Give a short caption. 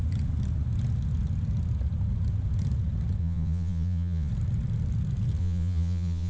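Steady low rumble of a column of motorcycles riding past on a highway, mixed with car and truck traffic, with a few brief higher-pitched engine notes over it.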